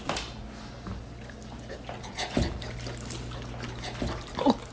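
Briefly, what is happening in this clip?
Rottweilers licking and smacking their mouths at a sour lemon wedge: short wet clicks scattered here and there, over a low steady hum.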